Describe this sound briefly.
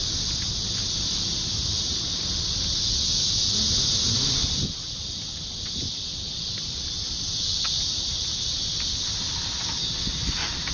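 Cicadas shrilling in the trees.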